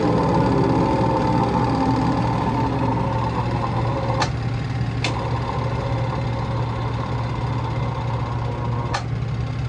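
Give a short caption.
Clay Adams DYNAC centrifuge winding down under its brake: the motor's whine falls in pitch and slowly fades over a steady low hum. A few sharp clicks stand out along the way.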